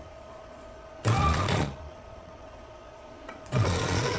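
Member's Mark autofeed microcut paper shredder's motor cutting in and out. It runs for about half a second roughly a second in, stops, then starts again near the end, with a faint whine in the pauses. It is overloaded with about twice its rated sheets, so it keeps stopping and reversing as it tries to chew through the stack.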